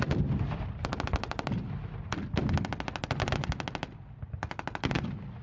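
Heavy machine gun firing blanks in several short bursts of rapid shots, about ten a second, from the turret-mounted .50-calibre Browning on an M4 Sherman tank. Under it runs the steady low hum of the tank's engine.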